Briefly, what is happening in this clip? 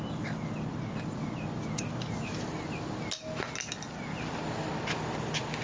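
Scattered light clicks and knocks of hand work refitting plastic side fairing panels on a motorcycle, over a steady low hum. Rows of short high chirps repeat rapidly through the first two-thirds.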